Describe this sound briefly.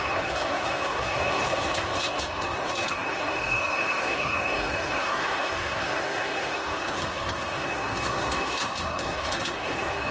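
Moba M16 poultry bird-bagging machine running.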